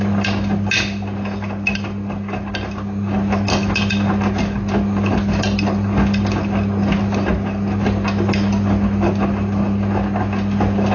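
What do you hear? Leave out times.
Midea front-loading washing machine tumbling a wet load in its wash cycle: a steady motor hum with scattered clicks and clacks from the load knocking against the drum.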